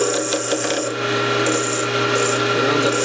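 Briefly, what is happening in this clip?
Flat file held against a wooden wheel blank spinning on a wood lathe, rasping as it takes the little nibs off, in about five passes that come and go over the steady hum of the running lathe.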